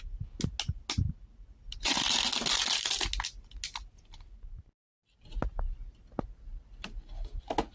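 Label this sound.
plastic packaging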